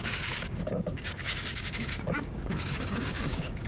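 Sandpaper rubbed by hand over a worn wooden cutting board in long scratchy strokes, fading toward the end. A dog whines briefly twice between the strokes.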